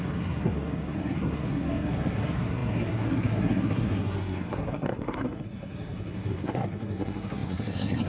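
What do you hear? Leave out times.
Auto-rickshaw engine running as it drives through traffic, heard from inside the cab.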